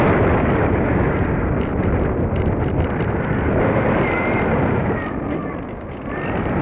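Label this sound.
RC airplane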